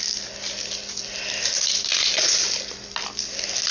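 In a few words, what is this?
handling noise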